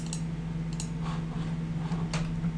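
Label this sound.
computer mouse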